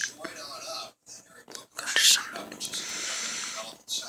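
Soft, whispered speech close to the microphone, in short broken phrases.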